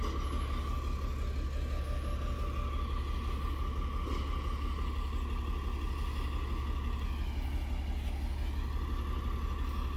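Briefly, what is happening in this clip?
Front-loader garbage truck's diesel engine running close by with a steady deep drone, a high whine rising and fading over it several times.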